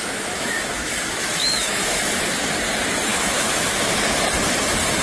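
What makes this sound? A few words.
ocean waves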